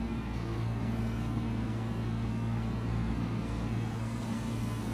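Tobu Noda Line electric commuter train moving slowly along the station platform: a steady low hum over a constant running noise.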